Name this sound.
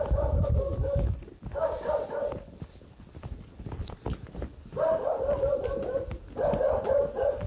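animal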